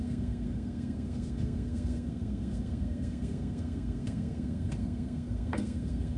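Steady low room hum, over which a felt-tip marker makes faint scratchy strokes writing on a craft piece, with a sharper click near the end.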